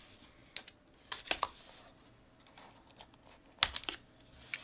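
Hands handling a cardboard trading-card box and slitting its seal with a small plastic box cutter: scattered light clicks and scrapes, with a short cluster of sharper clicks a little before the end.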